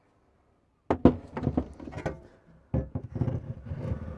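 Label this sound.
trowel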